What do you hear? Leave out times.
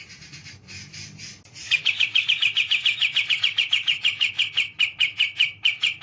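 Kapas tembak bulbul singing.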